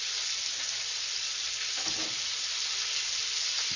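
Hot oil sizzling and bubbling steadily in a deep skillet as homemade French fries fry, with a faint knock about two seconds in and another near the end.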